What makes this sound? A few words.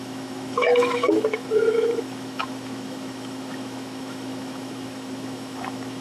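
wine slurping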